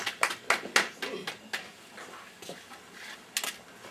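A short run of sharp clicks, about four a second, that dies away after about two seconds, followed by two more clicks near the end.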